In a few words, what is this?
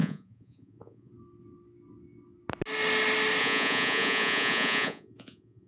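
cordless drill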